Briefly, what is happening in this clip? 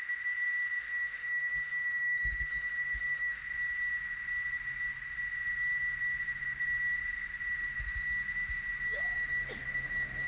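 Experimental noise soundtrack.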